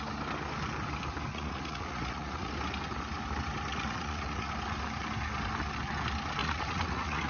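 Diesel engines of a Swaraj 855 and a New Holland 3630 tractor running steadily under load as the two pull against each other on a chain, a continuous low engine drone.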